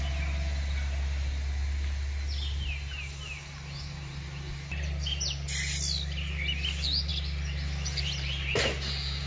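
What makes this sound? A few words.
fish splash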